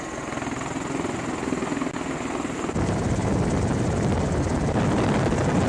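MV-22 Osprey tiltrotor running on a ship's flight deck, its spinning proprotors giving a rapid rhythmic beat over the engine noise. About two and a half seconds in, the sound cuts abruptly to a louder, steady noise.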